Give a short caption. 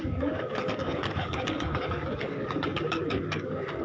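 A flock of domestic pigeons cooing, many overlapping calls.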